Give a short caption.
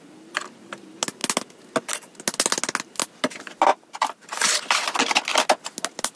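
Handling noise on a pottery wheel: scattered light knocks, taps and scrapes as clay balls and a board are lifted off and a hand sets down on the wheel bat.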